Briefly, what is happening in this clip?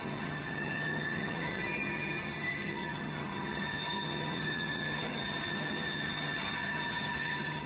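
Freight cars, covered hoppers and tank cars, rolling past at slow speed, their steel wheels squealing against the rails in several steady high-pitched tones that fade in and out over the rumble of the train.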